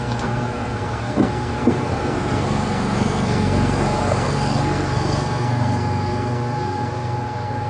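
Two sharp knocks, about a second and a half and one and a half seconds in, over a low steady hum that swells in the middle and then eases off.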